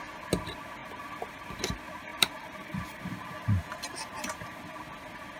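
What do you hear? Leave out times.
Metal clarinet keys clicking against the upper joint as they are fitted and handled: a handful of sharp, separate clicks.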